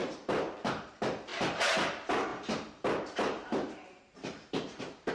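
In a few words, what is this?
hammer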